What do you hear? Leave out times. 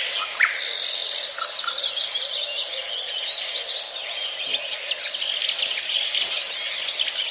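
Songbirds singing.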